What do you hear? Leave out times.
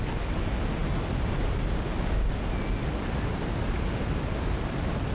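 Steady hiss of wind on the microphone.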